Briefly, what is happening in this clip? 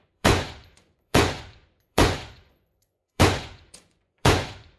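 Lux Def Tec LDT15 AR-15 rifle in .223 Remington fired semi-automatically.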